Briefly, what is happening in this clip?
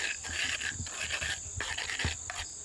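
A steady, high-pitched chirring of insects runs throughout.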